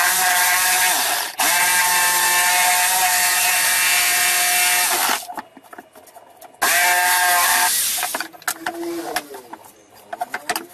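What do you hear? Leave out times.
850-watt Gran Éxito jigsaw cutting a curve in a wooden board, its motor whine stopping and starting again several times, the pitch sagging now and then as the blade works through the wood.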